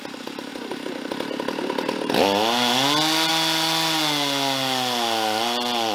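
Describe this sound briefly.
Ported Stihl MS460 Magnum chainsaw with a gutted-muffler bark box, idling loudly.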